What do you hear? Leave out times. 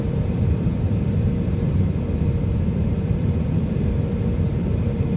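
Cabin noise inside an Airbus A320neo on descent, heard from a seat over the wing: the steady sound of its Pratt & Whitney PW1100G geared turbofan engines and the rushing airflow, with a constant mid-pitched hum running through it.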